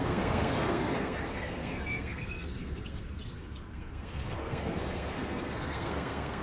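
Steady background noise like an outdoor ambience, with a few faint, high, short chirps in the middle.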